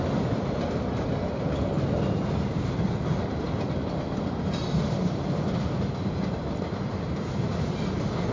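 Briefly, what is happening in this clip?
Freight train cars rolling past at steady speed: a continuous low rumble of steel wheels on the rails.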